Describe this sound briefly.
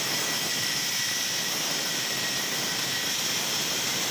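Angle grinder with a thin cutting disc cutting through the welded-on gear shift pedal of a Honda CG125 engine: a loud, steady grind of metal being cut.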